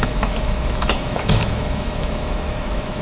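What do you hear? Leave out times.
Computer keyboard keys pressed one at a time, a dozen or so separate clicks at uneven spacing rather than continuous typing, over a steady low hum.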